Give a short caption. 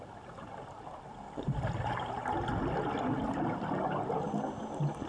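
Scuba diver breathing through a regulator underwater.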